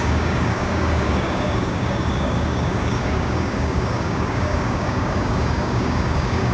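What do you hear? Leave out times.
Steady hum of a desktop PC's cooling fans running just after power-on, while the machine waits at a dark screen on its first start with a new CPU fitted.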